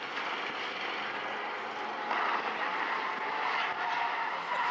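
Race car engines running on the track, with a steady whine joining and the noise getting louder about two seconds in.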